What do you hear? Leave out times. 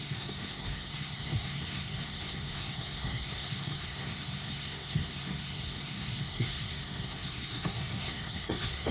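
Shredded cabbage sizzling and steaming in an open frying pan as it is stirred with a silicone spatula.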